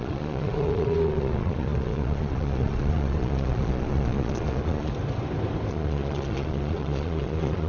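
Automatic tunnel car wash heard from inside the vehicle: a steady rumbling wash of water spray and spinning cloth brushes working over the windshield and body, with a brief, slightly falling tone about a second in.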